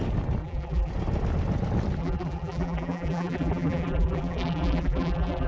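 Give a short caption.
Wind buffeting the microphone on a small boat out at sea: a steady rushing rumble with no clear engine note.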